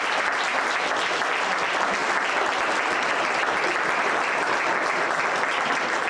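A large crowd applauding in a sports hall, with dense, steady clapping.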